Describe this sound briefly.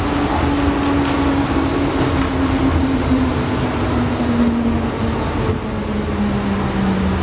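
Alstom NS-93 rubber-tyred metro train running, its traction drive whine falling steadily in pitch as it slows into a station.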